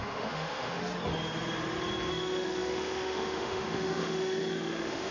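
iRobot Roomba i3 robot vacuum running with freshly fitted genuine iRobot main brushes: a steady motor and brush hum. There is a brief knock just after the start, and a steady tone joins about a second in.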